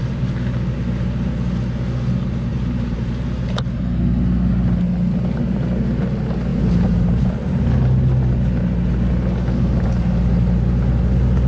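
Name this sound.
truck engine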